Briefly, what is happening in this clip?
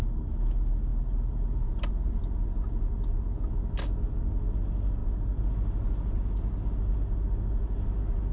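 Steady low road and engine rumble inside a moving car's cabin.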